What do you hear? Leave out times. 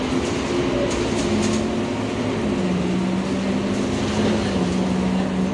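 Euro 4 Scania city bus's diesel engine and drivetrain running as the bus drives, heard from inside the passenger cabin.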